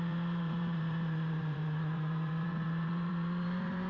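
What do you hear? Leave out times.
Racing motorcycle engine at sustained high revs on track, heard from onboard: its note rises and falls smoothly as the bike goes through corners and straights.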